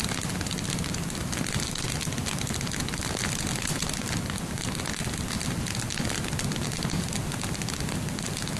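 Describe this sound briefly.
Wood fire burning: irregular crackles and pops of burning logs over a low steady rumble of the flames.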